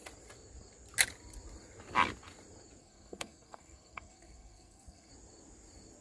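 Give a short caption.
Steady high insect drone, with a few sharp clicks and knocks from fishing gear being handled in a boat.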